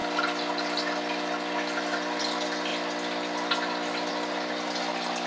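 Water dripping and trickling in a fish tub, over a steady low hum.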